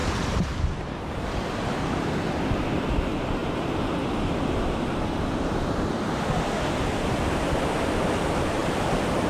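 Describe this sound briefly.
Steady rushing of river water over rock ledges and rapids.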